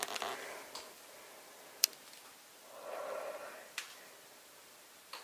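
A quiet room with a few scattered sharp clicks and scuffs of people moving about on a debris-strewn floor, and a short breathy sound about three seconds in.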